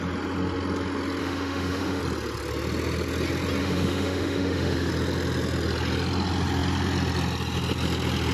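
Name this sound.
tractor engine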